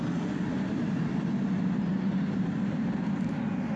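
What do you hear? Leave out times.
Electric metro train in an underground station.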